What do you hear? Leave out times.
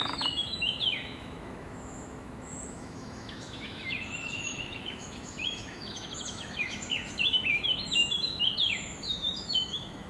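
Several songbirds singing in woodland, a steady overlapping chorus of short chirping and warbling phrases that swells and eases off by turns.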